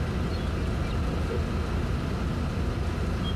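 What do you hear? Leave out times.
Steady low rumble of wind on the microphone ahead of a storm's rear-flank downdraft.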